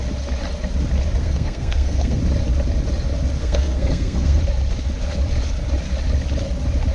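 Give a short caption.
Mountain bike riding down a wet, muddy trail, heard through a bike-mounted GoPro: heavy wind rumble on the microphone, tyre noise and frequent rattles and knocks from the bike going over bumps.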